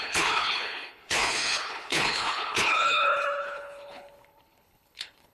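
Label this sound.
gunshots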